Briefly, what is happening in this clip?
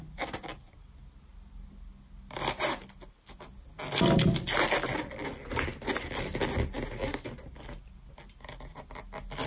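An inflated latex balloon is squashed under a figurine's base.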